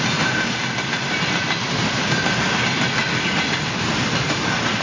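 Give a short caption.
Freight train behind a VL10U two-section electric locomotive rolling past, with a continuous rumble and clatter of wheels over the rail joints and some high wheel squeal.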